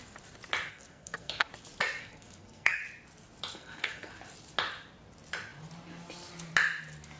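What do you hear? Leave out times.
Paper crackling and crinkling as a fringed strip of crepe-like red paper is wound and pressed by hand around a stick.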